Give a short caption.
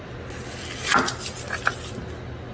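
An onion being peeled and cut by hand: its dry papery skin tearing and crinkling in short rustles, with a few sharp knocks of the knife blade on the cutting board.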